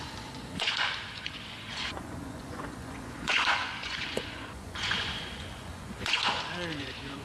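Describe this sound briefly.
Baseball bat hitting pitched balls in batting practice.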